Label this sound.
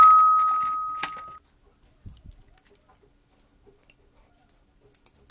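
cordless drill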